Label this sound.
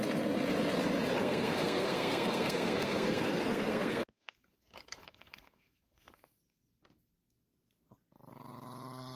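dog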